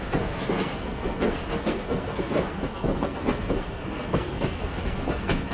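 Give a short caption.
Passenger train wheels clattering over rail joints and switch points: a steady rumble broken by frequent, irregular sharp clacks.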